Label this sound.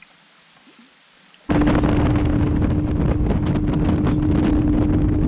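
outboard motor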